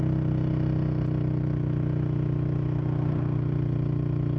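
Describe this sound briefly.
Motorcycle engine running under way, heard from on the bike.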